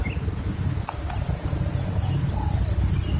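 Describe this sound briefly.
Outdoor ambience.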